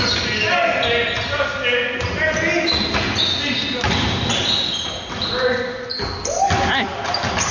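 A basketball bouncing on a gym's hardwood court among indistinct shouts and chatter from players, in the reverberant space of an indoor gym.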